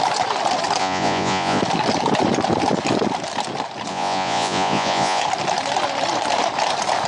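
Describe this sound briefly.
Hooves of a large group of horses clip-clopping on a tarmac road at a walk, many overlapping hoofbeats in a continuous clatter.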